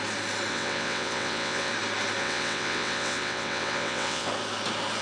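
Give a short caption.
Handheld propane torch burning with a steady hiss as its flame heats the neck of a glass bottle.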